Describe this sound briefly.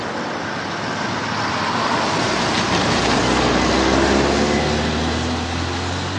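A 1980 Holden Commodore with a 2.85-litre six-cylinder engine driving past.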